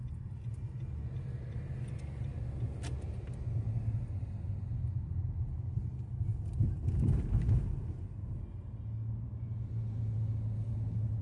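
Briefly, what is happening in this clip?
Low rumble of a car's engine and tyres heard from inside the cabin while driving.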